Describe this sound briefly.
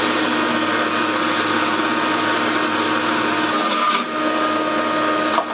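Nutri-Tech centrifugal juicer running, its motor humming steadily under a rough grinding as carrots are pushed down the chute onto the spinning blade. The sound eases briefly a few times as the load changes.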